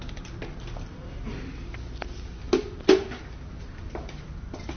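Handling sounds of a plastic electric hand blower: light clicks, then two sharp knocks in quick succession about three seconds in as it is set down on a tile floor.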